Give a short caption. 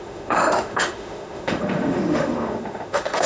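Cutlery and kitchen utensils clinking and clattering as someone fetches a knife.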